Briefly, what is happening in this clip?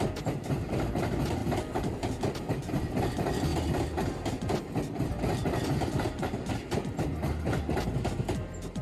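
Seibu 001 series Laview electric train passing close by, its wheels clattering over the rail joints in a rapid, continuous clickety-clack over a low rumble.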